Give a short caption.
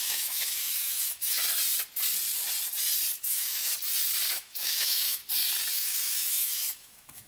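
Aerosol can of foam air-filter oil spraying onto a foam air filter: a hiss in several long bursts with brief breaks.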